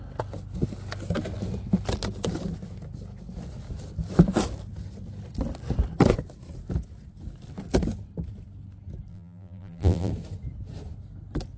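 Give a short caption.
Irregular knocks and clatters, as of objects being handled and set down, over a steady low hum.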